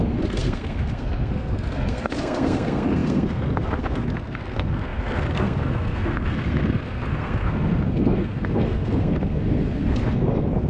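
Wind buffeting the microphone of a camera riding on a moving bicycle: a steady, loud rushing noise with scattered small clicks and knocks.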